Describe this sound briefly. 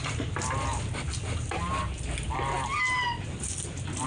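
Several 70-day-old weaned piglets squealing and grunting in short, high calls, about six of them at uneven intervals.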